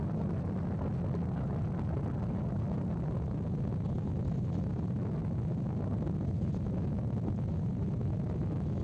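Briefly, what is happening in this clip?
Steady low rumble of wind buffeting the microphone.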